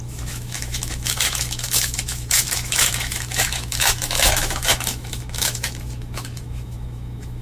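Foil wrapper of a Panini Illusions basketball card pack crinkling as it is torn open by hand, a quick run of sharp crackles, loudest about three and a half seconds in.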